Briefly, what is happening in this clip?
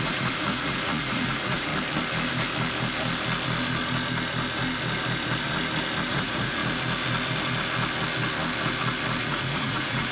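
1987 Kawasaki X2 jet ski's two-stroke twin engine idling steadily as it warms up.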